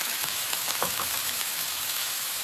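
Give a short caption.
Garlic, rice and chopped vegetables sizzling in oil on a hot flat-top griddle, a steady hiss, with metal spatulas scraping and tapping on the cooking surface again and again.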